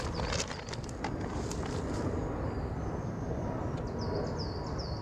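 Woodland field recording: a steady low rumble, a few sharp clicks in the first second or so, and a bird singing a quick run of about six repeated chirps near the end.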